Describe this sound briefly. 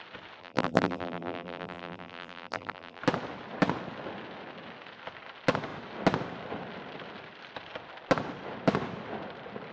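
Aerial fireworks shells bursting in a display.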